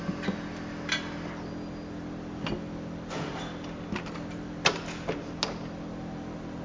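A tire being handled and its bead worked onto a wheel on a tire-changing machine: scattered knocks, clicks and rubbing, the sharpest knock about four and a half seconds in, over a steady background hum.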